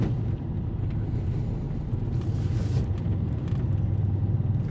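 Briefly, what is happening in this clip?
Car driving slowly, heard from inside the cabin.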